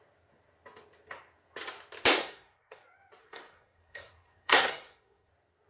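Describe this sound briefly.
Irregular clicks and knocks of a thin metal tool working in the needle and presser-foot mechanism of a CNY E900 embroidery machine.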